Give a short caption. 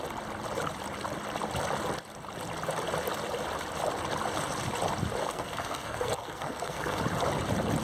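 Water rushing and splashing right around a camera sled skimming the surface.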